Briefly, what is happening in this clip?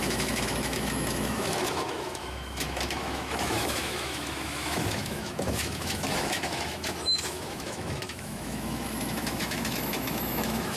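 Automated side-loader garbage truck emptying trash carts: the engine revs up and down as the hydraulic arm grabs, lifts and dumps each cart, with rising and falling hydraulic whines and repeated clanks of the cart against the hopper.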